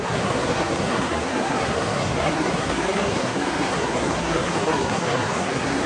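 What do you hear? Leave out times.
Shallow river rushing over rocks.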